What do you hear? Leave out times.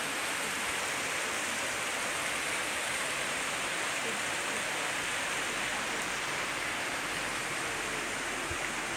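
Shallow rocky mountain stream flowing, a steady rush of water.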